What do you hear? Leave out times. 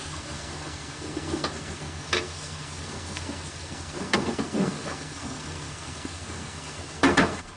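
A kitchen knife chopping on a cutting board.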